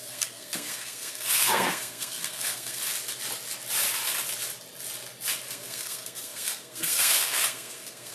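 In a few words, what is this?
packing paper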